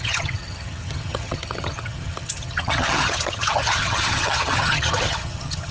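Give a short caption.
Water splashing and dripping as a person wades waist-deep and lifts and strings a wet fishing net.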